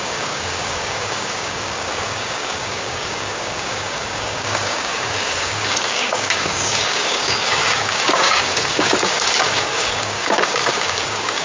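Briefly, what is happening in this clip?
Hands rubbing and squeezing chopped chilli, lemongrass and seasonings into a raw Muscovy duck in a metal tray.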